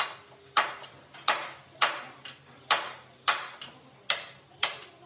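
Hand hammer striking metal repeatedly, about two blows a second, each blow ringing briefly, over a steady low hum.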